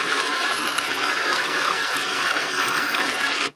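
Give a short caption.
Twist drill in a round-column mill-drill boring the screw hole through the square bar stock.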